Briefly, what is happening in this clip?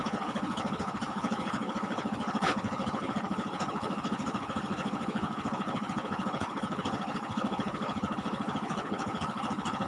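A fishing boat's engine running steadily at constant speed, with a few faint knocks over it.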